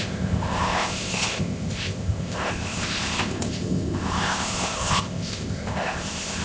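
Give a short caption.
Hair being brushed close to a sensitive microphone: a continuous scratchy swishing of bristles through hair.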